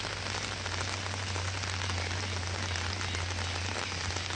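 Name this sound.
rain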